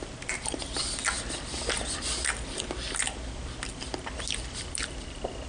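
Close-up chewing of a mouthful of cotton candy donut with sprinkle frosting: faint, irregular wet clicks and smacks of the mouth, a couple each second.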